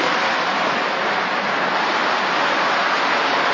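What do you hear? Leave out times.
Steady roar of dense freeway traffic: tyre and engine noise of many vehicles blending into one continuous rush.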